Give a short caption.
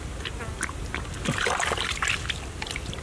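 Hands scooping wet mud and water in a hole in the ground, giving irregular squelches, small splashes and crackles.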